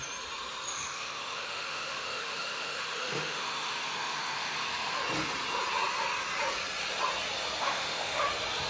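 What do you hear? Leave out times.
Small handheld hair dryer blowing steadily, its hiss growing louder as it comes closer.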